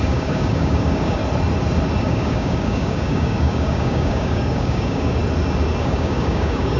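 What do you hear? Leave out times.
Jet airliner engines running, a steady noise with faint steady tones that does not change.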